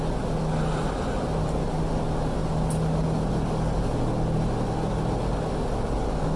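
Steady low mechanical hum over an even rumbling background, with one faint click about two and a half seconds in.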